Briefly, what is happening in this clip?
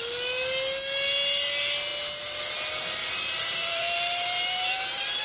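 Homemade brushless CNC spindle, a Turnigy P2627L 4200kv outrunner driving a Foredom H43T handpiece, starting up and running free with no tool on the work.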